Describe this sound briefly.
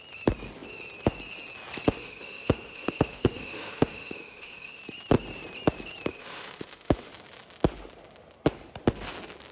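Fireworks going off in a long series.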